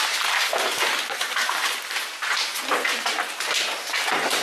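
Footsteps walking along a cellar corridor, about two steps a second.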